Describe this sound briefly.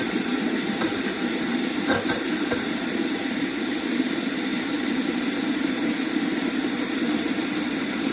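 Garden-hose spray nozzle spraying water into an open porcelain toilet tank, filling it by hand: a steady hiss of spray splashing into the tank.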